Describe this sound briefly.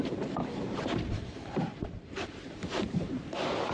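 Kayak on the water: irregular splashes of water and knocks against the hull.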